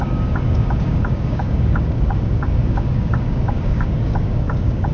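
Scania V8 lorry on the move, heard from inside the cab: a steady low engine and road drone, with a light regular ticking about three times a second.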